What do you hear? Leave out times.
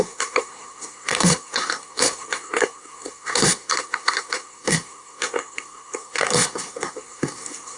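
Light, irregular clicks and taps of fine metal tweezers against a circuit board and the tabletop as tiny surface-mount resistors are picked up, set on their pads and soldered in place. Under them runs a faint steady hum of several tones.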